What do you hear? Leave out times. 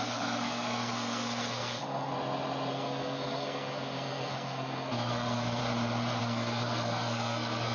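Diesel engines of Hino dump trucks hauling stone, pulling up a long steep climb, heard as a string of short clips.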